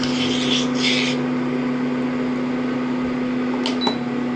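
Induction cooktop humming steadily while it heats a steel pan of curdling milk. A spoon scrapes and stirs in the pan for about the first second, and two light clicks come near the end.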